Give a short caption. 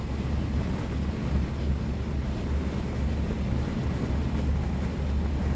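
Steady low rumble of a V2N double-deck passenger coach in motion, heard from inside the car, with no clatter or single knocks standing out.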